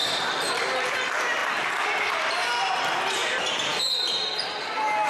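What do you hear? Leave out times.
Basketball game sound echoing in a gym: players and spectators talking, a basketball being dribbled on the hardwood floor, and a few short high sneaker squeaks.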